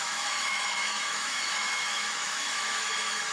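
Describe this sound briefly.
Vertical slow juicer running steadily as it presses pineapple chunks: an even motor hum with a steady high whine on top.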